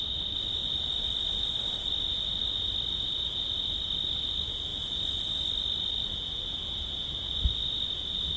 Riserva Naturale dello Zingaro, San Vito Lo Capo TP, Italia [hatoriyumi] - Paesaggio estivo notturno
Paesaggio estivo notturno con cicale, grilli e insetti